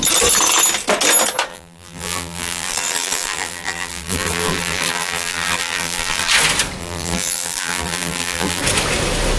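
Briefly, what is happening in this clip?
Irregular runs of metallic clinks and taps from hand tools on the valve train of a Kia straight-six engine's cylinder head, as valve springs are pressed down with a socket and the small valve parts are knocked loose. There are a couple of brief pauses.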